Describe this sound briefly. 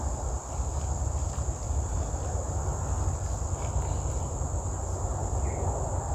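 Steady, high-pitched insect chorus, over a low, steady rumble.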